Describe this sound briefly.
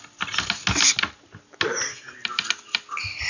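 Irregular clicks and knocks from hands handling things right next to the microphone, with a few louder knocks among the lighter taps.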